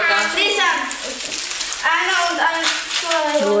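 Children's voices talking over one another, with a short lull about a second in.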